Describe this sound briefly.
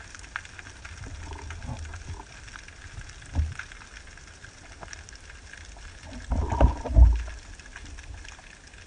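Underwater sound picked up by a camera on a speargun: a faint steady hiss with scattered clicks, broken by irregular low thumps and rumbles from the diver's movement against the camera.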